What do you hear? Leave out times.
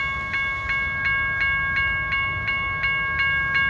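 A train passing, a steady low noise, with a high ringing of several steady tones over it that pulses quickly and evenly.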